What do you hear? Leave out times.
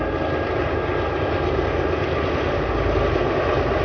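Diesel freight locomotives working a long train of hopper wagons past, engines running under load with a deep pulsing rumble.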